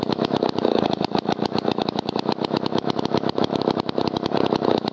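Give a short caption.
1960 Jobu D94 Tiger chainsaw, a 93 cc two-stroke, being started.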